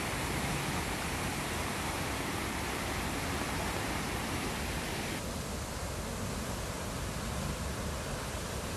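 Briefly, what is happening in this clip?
Rushing water of a mountain stream swollen into a flood by heavy rain: a dense, steady wash of water noise.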